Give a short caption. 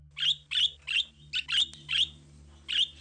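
Blue-headed parrots calling.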